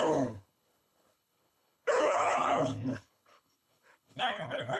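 Husky vocalizing in three drawn-out calls with bending pitch: one right at the start, one about two seconds in, and one near the end.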